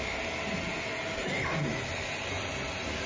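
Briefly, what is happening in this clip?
A steady hiss.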